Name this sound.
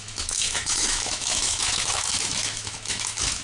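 foil wrapper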